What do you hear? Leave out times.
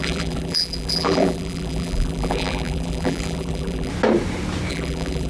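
A few short knocks and clinks of a drinking cup being lifted and set back down on a plastic tabletop.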